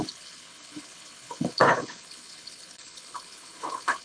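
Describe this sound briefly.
Mahi mahi fillets sizzling faintly in oil in a frying pan, with a few short knocks.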